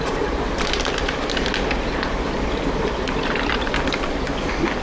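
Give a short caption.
Water trickling and splashing into a plastic bag held in a reef aquarium's return-pump outflow, with scattered small ticks and splashes over the steady run of the water.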